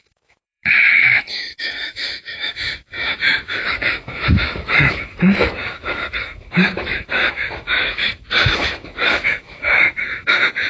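A man's quick, heavy breathing close to the microphone, starting about half a second in: short noisy breaths a couple of times a second, with a few sharper gasps among them.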